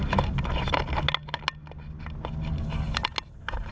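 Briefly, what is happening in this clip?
Ford Focus ST's engine running low and steady in the cabin, with scattered clicks, knocks and scraping from the windscreen-mounted action camera being handled.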